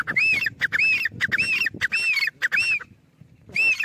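A female grey francolin (teetar) calling: a loud, rapid series of repeated ringing notes, breaking off about two and a half seconds in and starting again near the end.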